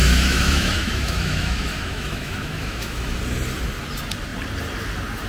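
A car passing on the road, its low rumble loudest at the start and fading away over about two seconds into steady outdoor background noise.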